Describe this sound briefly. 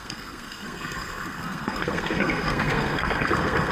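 Scuba diver breathing through a regulator underwater: slow swells of exhaled bubbles rumbling and gurgling.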